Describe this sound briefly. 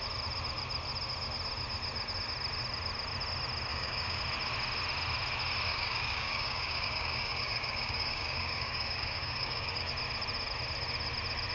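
A chorus of night insects, crickets, trilling steadily and high-pitched over a low steady rumble.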